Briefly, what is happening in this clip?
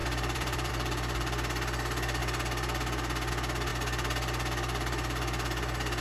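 Home-movie film projector running steadily, its motor and film mechanism making an even mechanical hum and whirr.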